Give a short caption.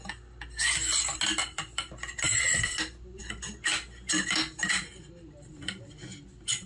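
Metal parts of a SAM Marauder air rifle being handled.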